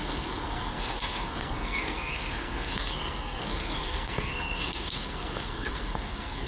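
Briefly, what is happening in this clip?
Footsteps through leaf litter and woodland undergrowth, with small birds chirping and singing throughout.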